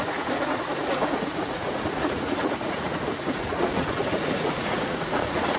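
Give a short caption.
Wind rushing over the microphone and the steady scrape of sliding over packed, groomed snow on a ski slope.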